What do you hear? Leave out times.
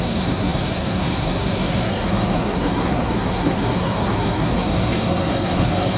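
Steady mechanical drone with a constant low hum, like an engine or aircraft running nearby.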